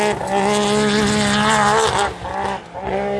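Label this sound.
rally car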